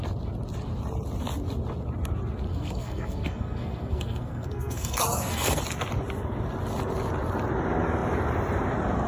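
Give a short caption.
Road traffic on a city street passing by.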